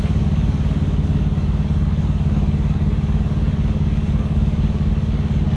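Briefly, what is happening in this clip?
Diesel-type engine of heavy tree-work equipment running steadily at constant speed.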